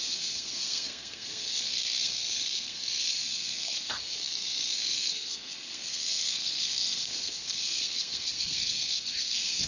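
Steady high-pitched buzzing of insects from the riverbank vegetation, with a couple of soft clicks and some low knocking near the end.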